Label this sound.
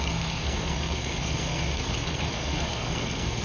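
washing machine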